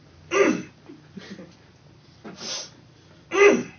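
A man clearing his sinuses: two loud nasal snorts, each falling in pitch, with a harsh sniff between them.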